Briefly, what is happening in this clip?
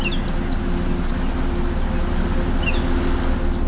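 Outdoor nature ambience: small birds chirping now and then over a steady low background.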